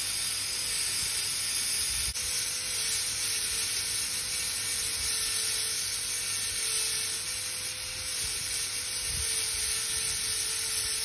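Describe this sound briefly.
High-speed dental handpiece running with a chamfer bur, cutting the axial wall of a typodont molar: a steady high hiss.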